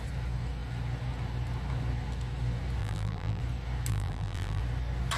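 A few light clicks of a laptop's plastic bottom cover, its clips snapping into place as it is pressed down by hand, the sharpest click near the end. A steady low hum runs underneath.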